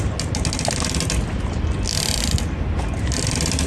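Fast, even ratchet-like mechanical clicking for about a second and a half, then two short bursts of high hiss, over a steady low rumble.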